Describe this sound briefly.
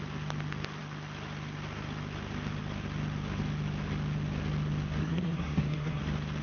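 Steady drone of a B-25 Mitchell's radial piston engines heard from inside the cabin in flight, with a strong low hum.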